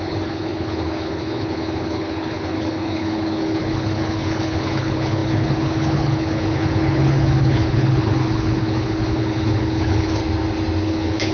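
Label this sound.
machine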